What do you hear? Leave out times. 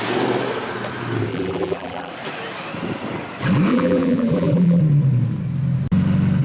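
Lamborghini Aventador Roadster's V12 engine running loudly at low revs in slow traffic.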